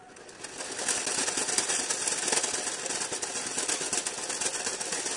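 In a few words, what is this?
treadmill rollers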